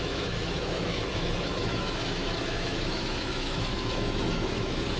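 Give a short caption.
Valtra 6800 TwinTrac tractor's engine running steadily under load while powering a 3-metre pasture topper through tall grass, heard from inside the cab as a constant drone with no change in pitch.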